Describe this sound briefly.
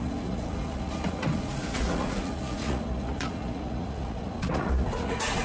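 Bakery kitchen sounds: a steady machinery hum under scattered sharp metal clanks and knocks as loaf tins are handled and loaded into a deck oven.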